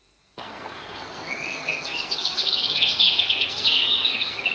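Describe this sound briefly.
Birds chirping and twittering in quick, gliding calls over a faint steady background noise.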